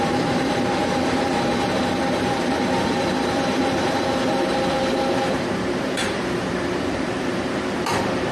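Bullard Dynatrol CNC vertical boring mill running under power: a steady mechanical hum with a two-note whine that stops about five and a half seconds in, followed by two sharp clicks.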